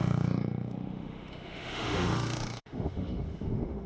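Engine of a vehicle passing close by, rising sharply at the start, fading, then surging again about two seconds in before cutting off suddenly; a rougher, lower rumble of road noise follows.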